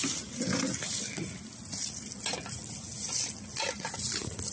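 Rustling and scattered light clicks and knocks, about a second apart, from gloved hands handling a foot on a disposable sheet.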